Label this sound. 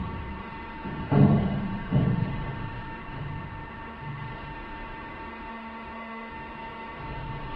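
wave energy converter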